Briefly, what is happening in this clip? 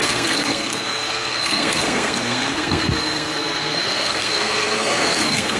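Bissell CleanView bagless upright vacuum running steadily, with a high motor whine. Frequent clicks and rattles come through as confetti, glitter and balloon scraps are sucked up off a shag rug.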